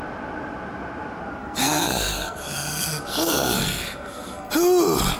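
A low steady rumble, then a man gasping and groaning in exhaustion three times, each a drawn-out breath with a sliding pitch, the last the loudest.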